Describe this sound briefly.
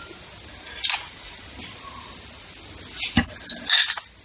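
A metal spoon clinking and scraping against glass bowls as ground snack crumbs are tipped from one bowl into another. The clinks come in short clusters with pauses between them.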